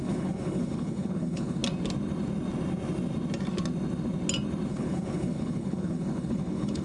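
Propane burner of a ToAuto TSF6000 metal melting furnace running steadily, an even low rush of burning gas as it dries and preheats the crucible. A few light clicks sound over it.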